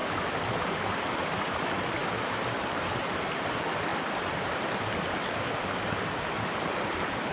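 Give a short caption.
Steady rushing of a shallow stream flowing across the footpath.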